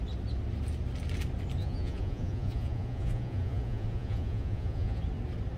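Steady low outdoor rumble, with a few faint high chirps and light clicks about a half to two and a half seconds in.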